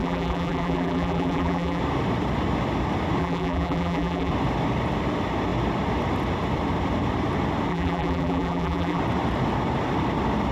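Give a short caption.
Steady road and tyre noise of a car cruising along a multi-lane highway, heard from inside the cabin.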